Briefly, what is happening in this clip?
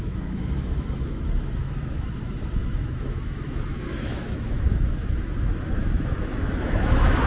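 City street traffic: a steady low rumble of engines.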